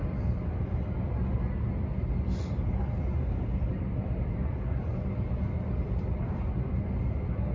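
Steady low rumble of airport ramp machinery around a parked airliner and its pushback tug, with a short high hiss about two and a half seconds in.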